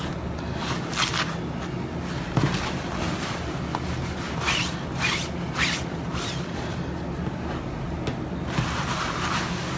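Clorox disinfecting wipe rubbing and swiping over a plastic silkscreen transfer and a wooden tabletop: a string of short, faint swishes, a light knock about two and a half seconds in, and a longer stretch of rubbing near the end.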